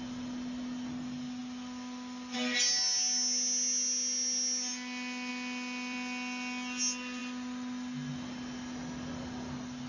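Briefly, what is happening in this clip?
3-axis CNC machining centre for aluminium profiles running, with a steady electric hum. A high-pitched spindle whine cuts in and out several times.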